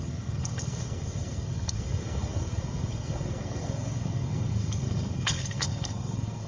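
Steady low rumble of outdoor background noise, with a few sharp clicks, the loudest two close together about five and a half seconds in.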